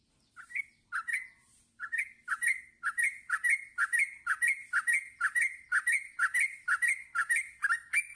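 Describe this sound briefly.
Yellow-vented bulbul singing in the rapid, continuous 'ropel' style.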